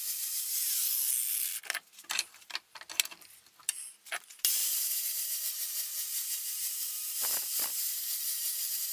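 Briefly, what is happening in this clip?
Angle grinder with a flap disc grinding the chamfered edge of a steel club hammer head: a steady high whine with a hiss, broken a few times as the disc is lifted off the steel.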